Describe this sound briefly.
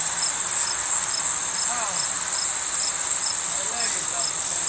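Steady, high-pitched insect trilling, with a fainter insect call pulsing at an even beat underneath.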